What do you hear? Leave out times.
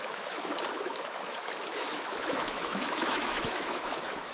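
River water flowing steadily over a shallow, choppy stretch of current.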